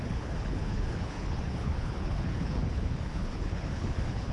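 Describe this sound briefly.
Ocean surf breaking and washing up the sand, with wind buffeting the microphone in a steady low rumble.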